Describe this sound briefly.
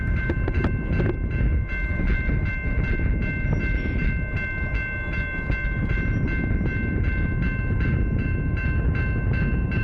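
Railroad grade-crossing bell ringing with rapid, even strikes over the low rumble of a passing train.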